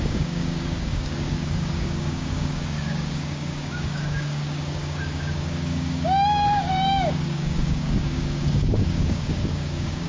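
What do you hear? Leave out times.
A steady low motor hum runs throughout.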